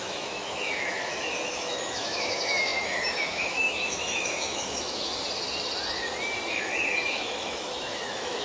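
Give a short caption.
Forest soundscape: many birds calling and chirping in overlapping short phrases over a steady hiss.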